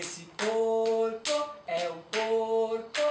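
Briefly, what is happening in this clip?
Hand claps and body-percussion slaps in a quick, steady beat, mixed with short, flat-pitched squeaks from squeezed rubber pig toys.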